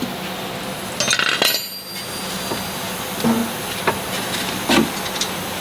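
Steel wrench clinking and knocking against the car's steel suspension parts while the ball joint's locking bolt is worked loose. A cluster of sharp metallic knocks with a short ring comes about a second in, then a few lighter single knocks.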